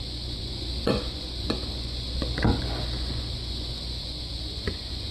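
Serrated knife slicing through a soft almond-flour loaf, with a few sharp taps of the blade, the loudest about two and a half seconds in.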